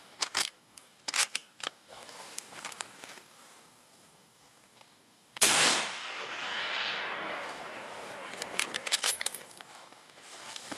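A single rifle shot, its report rolling away in a long echo over a few seconds. No thump of a bullet strike follows, which the hunters take for a clean miss. Sharp clicks and knocks come before and after the shot.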